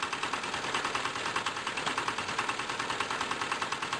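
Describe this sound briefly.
Small diesel engine running steadily with a rapid, even knocking beat. It is driving a tuber-washing machine's rotating brush drum through a gearbox and chain.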